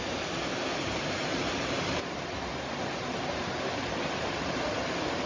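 Steady, loud rush of a waterfall pouring into a rock pool. About two seconds in the sound changes abruptly and loses its highest hiss.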